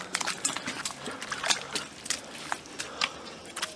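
A dog walking through wet mud, its paws making irregular small clicks and wet noises.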